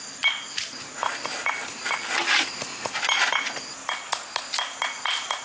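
Stone pestle pounding green chillies in a stone mortar: sharp, irregular knocks about three or four a second, some with a short ringing clink.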